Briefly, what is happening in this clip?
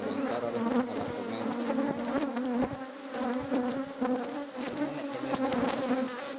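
Honeybees buzzing in a dense, steady hum around an open hive, the pitch wavering in places.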